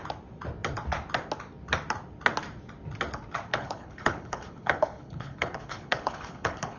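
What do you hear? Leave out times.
Table tennis backhand rally: the celluloid-type ball clicks off rubber-faced paddles and bounces on the table in a quick, steady rhythm of sharp ticks.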